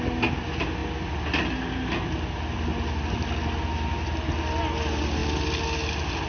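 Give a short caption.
Caterpillar hydraulic excavator's diesel engine running steadily under digging load.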